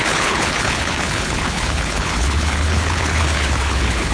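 Steady rain falling on a pop-up camper and waterlogged grass, with a low rumble from about halfway through to near the end.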